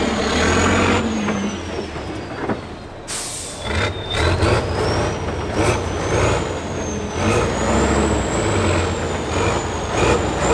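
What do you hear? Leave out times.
Tatra 6x6 trial truck's diesel engine revving hard under load as it claws up a muddy slope, with a high whine that rises and falls with the revs.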